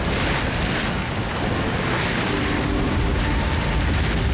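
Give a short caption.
Wind and breaking seas on a sailing catamaran in strong wind: water rushing and hissing past the hulls in surges.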